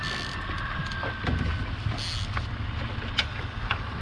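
Fishing boat's motor running steadily, with a few light clicks and two short hissing bursts.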